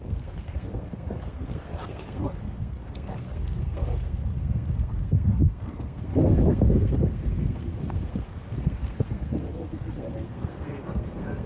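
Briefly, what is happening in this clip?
Wind buffeting the microphone by the sea as a low rumble.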